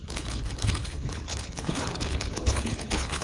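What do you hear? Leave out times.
Thin plastic bag crinkling and rustling as fingers knead and mash crumbled boiled egg yolk inside it, a quick, irregular run of small crackles.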